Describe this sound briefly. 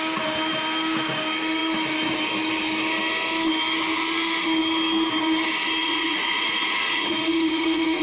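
Arno electric blender running steadily, blending a thick homemade requeijão mixture of cheese curds, milk and margarine.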